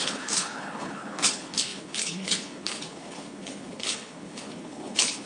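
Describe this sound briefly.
Dayan ZhanChi 3x3 speed cube being turned by hand, probably scrambled for the next solve.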